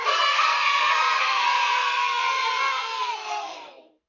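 A group of children cheering together in one long held shout that fades out near the end.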